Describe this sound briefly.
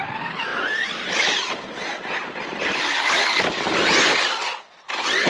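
Arrma Fireteam RC car's brushless electric motor whining at speed.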